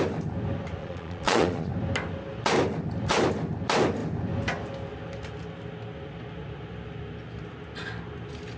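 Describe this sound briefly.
Alpen Arms STG15 AR-15 semi-automatic rifle in .223 Rem firing seven loud shots in an indoor range, each echoing briefly.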